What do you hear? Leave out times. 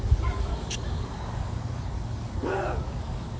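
A few faint goose honks.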